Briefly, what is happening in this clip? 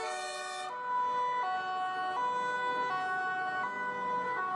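Several German two-tone compressed-air sirens (Martinshorn) on fire engines and an ambulance sounding at once and out of step with one another, so their high-low alternations overlap.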